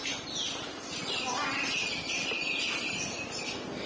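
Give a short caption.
Nursing puppies squeaking and whining in thin, high-pitched calls.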